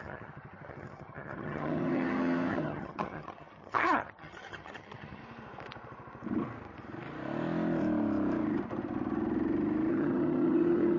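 Honda CBR125R's small single-cylinder engine revving up and dropping back about one and a half seconds in, then pulling away and climbing in revs, holding high revs near the end.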